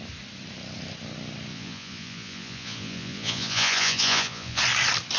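Dry fallen leaf crackling and crinkling in several short bursts as a kitten bites at it and pounces, starting about three seconds in.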